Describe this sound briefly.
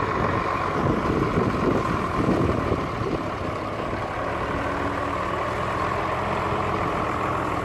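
International Harvester tractor engine running steadily under load as it pulls a tillage implement past.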